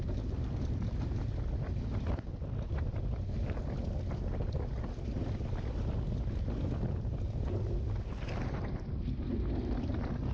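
Heavy wind buffeting the microphone as a Hobie Cat Bravo catamaran sails fast, with water rushing and splashing against the hull.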